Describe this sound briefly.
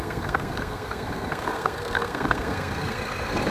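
Wind buffeting the microphone of a camera moving along a concrete road, a steady low rumble with scattered small rattling clicks.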